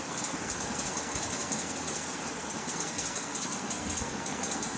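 Steady background noise with a rapid, irregular crackle in the high range, at an even level throughout.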